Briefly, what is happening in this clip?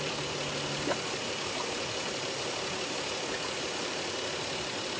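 Car engine idling steadily, run after a coolant refill to circulate coolant through the cooling system while air is burped out.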